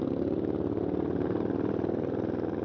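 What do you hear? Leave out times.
Yamaha Scorpio 225 motorcycle's single-cylinder four-stroke engine running.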